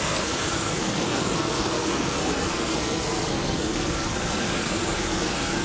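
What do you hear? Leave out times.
Loud, steady rush of air over the canopy of an engineless Schleicher ASK 13 glider, heard from inside the cockpit during a low pass.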